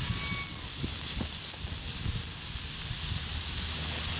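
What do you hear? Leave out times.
Beef steak sizzling in a hot frying pan over a wood fire, a steady high frying hiss.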